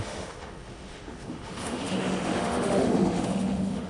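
Vertically sliding lecture-hall chalkboard panel being moved in its frame: a steady rolling noise with a low hum, swelling to its loudest about one and a half seconds in.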